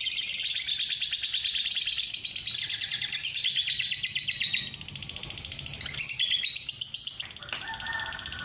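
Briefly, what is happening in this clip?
Lovebird singing a long 'ngekek'.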